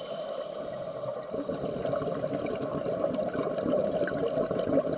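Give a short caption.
Scuba divers breathing through regulators underwater.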